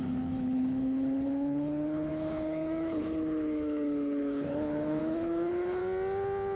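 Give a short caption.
Yamaha R6 inline-four engine through a LeoVince full exhaust, revving high. The note climbs and falls in pitch again and again as the bike accelerates and rolls off.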